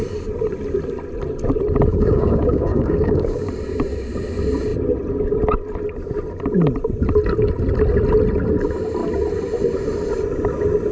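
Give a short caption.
Scuba diver breathing underwater through a regulator.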